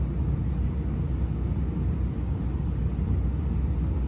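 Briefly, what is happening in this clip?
Inside the cabin of an Airbus A320-232, a steady low rumble from its IAE V2500 engines at idle and the airframe, as the aircraft waits on the ground for takeoff.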